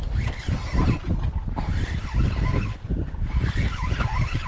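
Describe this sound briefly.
Wind rumbling and buffeting on the microphone over open sea, while a spinning reel is cranked in.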